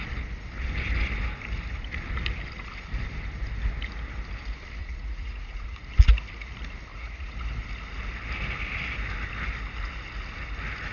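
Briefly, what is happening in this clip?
Sea kayak paddle strokes: faint, rhythmic splashing and water lapping as the blades dip, over a low wind rumble on the microphone.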